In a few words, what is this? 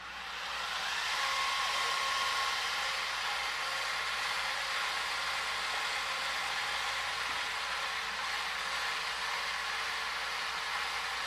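telescope mount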